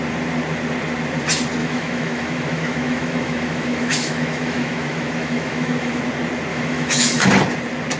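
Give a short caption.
A person throwing push kicks.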